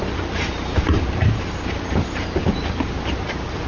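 Hands pressing and folding pandesal dough on a wooden cutting board: scattered thumps and pats, the loudest about a second in.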